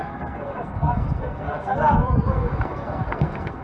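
Sounds of a small-sided football game on artificial turf: players' voices calling out, and a couple of dull thuds of the ball being kicked, about two seconds in and again near the end.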